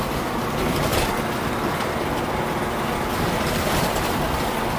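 Steady engine and road noise of a moving Toyota car, heard from inside the cabin.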